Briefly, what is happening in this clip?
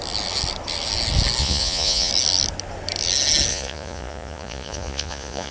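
Click-pawl fly reel ratcheting in several short bursts as line runs on and off the spool, over the steady rush of a fast-flowing stream.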